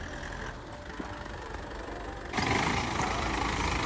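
Vehicle engine running with steady noise, which turns suddenly louder and harsher about two and a half seconds in.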